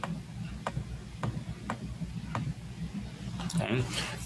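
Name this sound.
computer mouse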